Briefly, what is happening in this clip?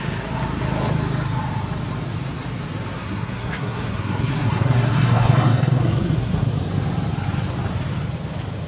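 Motor vehicles passing.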